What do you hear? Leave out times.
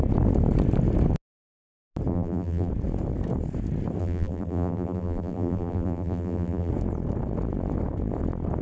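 Steady wind buffeting and road rumble picked up by a handlebar-mounted phone while riding.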